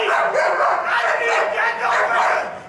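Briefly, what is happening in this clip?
Police service dog barking over and over in long fast runs with short pauses, loud and close, while holding a stopped suspect at bay.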